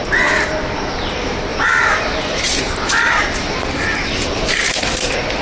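A crow cawing several times, about a second and a half apart.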